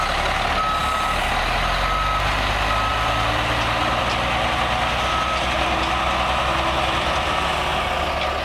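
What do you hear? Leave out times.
1993 International 8100 single-axle dump truck backing up.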